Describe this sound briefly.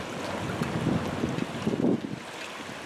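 Wind buffeting the microphone in irregular gusts and bumps.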